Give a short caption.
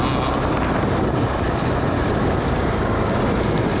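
Arctic Cat ATV engine running steadily under way along a trail, with wind and tyre noise mixed in.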